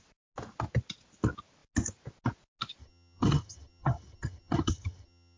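Typing on a computer keyboard: faint, uneven key clicks in short runs with brief pauses, the loudest about three seconds in.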